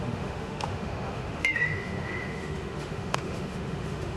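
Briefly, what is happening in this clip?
Aluminum baseball bat hitting fungo ground balls.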